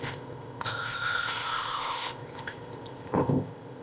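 Threading die cutting a 5 mm thread on a steel pin as the lathe mandrel is turned by hand: a rasping metal-on-metal scrape of about a second and a half, then a single sharp knock.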